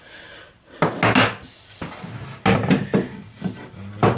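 Knocks and clatter of a hammer and a wooden plaque board being picked up, turned over and set down on a table saw's metal top: a loud double knock about a second in, then a few lighter knocks.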